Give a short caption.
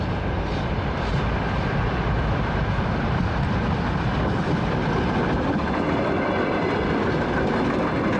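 Passenger train approaching on the rails.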